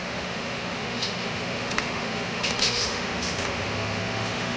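A steady low electrical hum with a faint hiss. Over it come a few faint, short clicks of fingers pressing the buttons on a small plastic remote control.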